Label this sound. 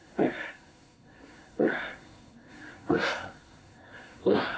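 breathing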